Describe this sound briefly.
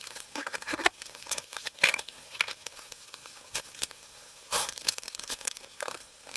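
Motor oil pouring from a plastic jug through a funnel into the engine's filler neck, a faint steady trickle with a few light clicks.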